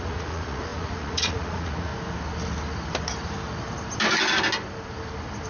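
Metal hand tools clattering for about half a second as a hand-held copper tube bender is picked up, with a few light clicks and taps from handling the copper tubing before and after, over a steady low hum.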